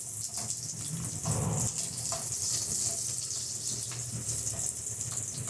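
Garlic cloves and ginger pieces sizzling in hot oil in a frying pan, a steady hiss, while a silicone spatula stirs them and scrapes and taps the pan now and then.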